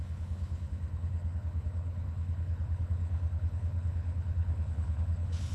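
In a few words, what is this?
train horn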